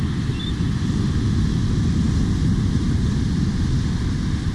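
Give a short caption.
Wind buffeting the microphone in a dense, steady low rumble, over the wash of surf breaking on the beach.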